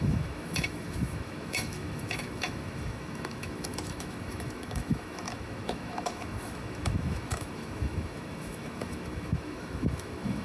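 Hands handling small toys and their packaging: scattered clicks and taps, the sharpest about one and a half seconds in, with soft low bumps of handling between them.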